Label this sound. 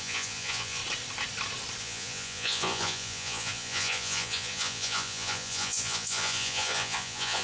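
butter knife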